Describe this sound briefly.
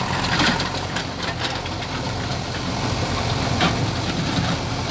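JCB 3DX backhoe loader's diesel engine running steadily close by.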